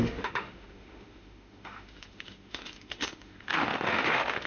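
Heavy rubber car floor mats being lifted and handled: a thump right at the start, a few light knocks, then a loud rustling scrape for about a second near the end.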